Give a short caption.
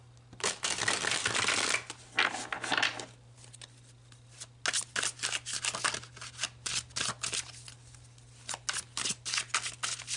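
A tarot deck being shuffled by hand: a brief stretch of continuous riffling early on.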